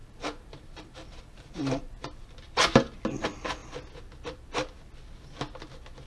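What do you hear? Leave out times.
Hard plastic telescoping artwork storage tube being twisted and pulled out to its full length: plastic sections sliding against each other with irregular clicks and knocks.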